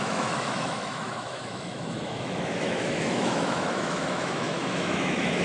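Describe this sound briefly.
Highway traffic passing: cars, motorcycles and a bus go by in swells of road and engine noise.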